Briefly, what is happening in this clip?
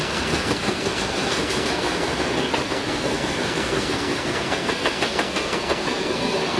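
Freight cars of a passing manifest freight train, boxcars and covered hoppers, rolling by close at hand. Their steel wheels run on the rails with a steady, loud noise that does not let up.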